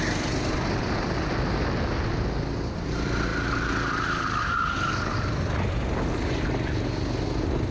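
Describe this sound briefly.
Racing kart engine running hard, its pitch rising and falling through the corners and straights.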